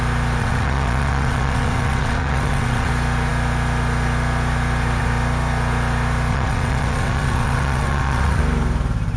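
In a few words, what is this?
pressure washer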